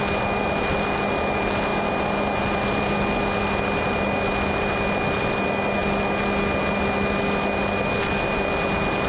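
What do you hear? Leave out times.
Electric motor and propeller of an FPV Raptor RC plane running at a steady pitch, with wind rushing over the onboard microphone.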